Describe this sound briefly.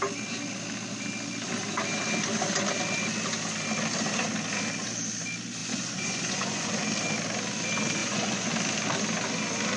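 Takeuchi TB125 mini excavator's diesel engine running under hydraulic work.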